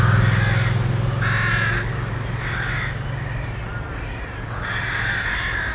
Kleiner Park nähe Rheinufer; Straßen- und Krähenlärm
Breisach am Rhein, Germany, 7 May 2019